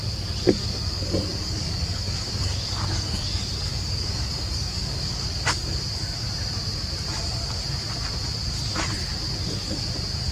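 Forest insects droning steadily at one high pitch, with a few scattered sharp clicks.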